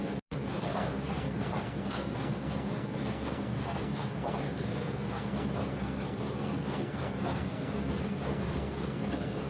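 Steady low mechanical hum with hiss, with faint soft strokes repeating about twice a second.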